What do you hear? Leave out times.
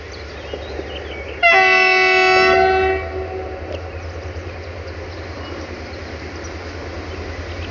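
Diesel locomotive horn.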